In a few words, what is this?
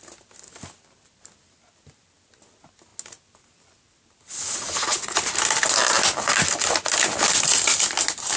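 cardboard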